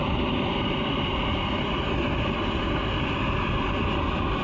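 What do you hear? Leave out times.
Handheld gas torch burning with a steady, unbroken roaring hiss while heating a brazed copper pipe joint on an air-conditioner compressor to unsweat it.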